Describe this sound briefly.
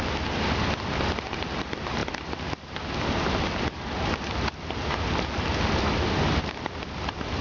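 Rain falling steadily onto the water of a swimming pool.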